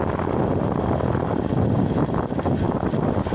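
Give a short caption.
Steady rush of wind over the microphone mixed with engine and tyre noise from a vehicle travelling at speed along a road.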